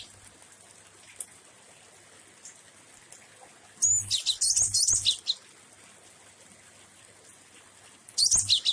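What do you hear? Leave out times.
A caged glatik wingko (pied triller) singing its 'jueh' calls with variations.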